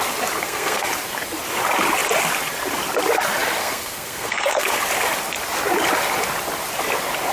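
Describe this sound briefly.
Sea water splashing and lapping around a fishing kayak in irregular swishes, with small waves and wind buffeting the microphone.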